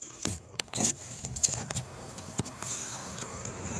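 A steady hiss of background noise with a few sharp clicks and taps scattered through it, of the kind made by handling a phone while a microphone is open.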